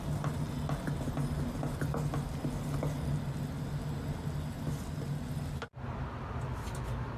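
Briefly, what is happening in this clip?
Wooden spatula stirring a bubbling milk topping in an aluminium pot, knocking and scraping against the pot many times over a steady low hum.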